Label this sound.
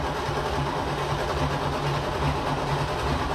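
starter motor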